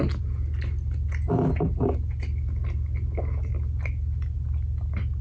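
Close-up mouth sounds while eating: chewing, a short louder voiced sound about one and a half seconds in, then faint clicks and swallows as water is drunk from a clear bottle.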